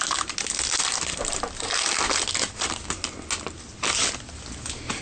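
Plastic-foil wrapper of a 2021 Optic football hobby pack crinkling and being torn open in the hands, in irregular bursts, loudest a little over one and a half seconds in.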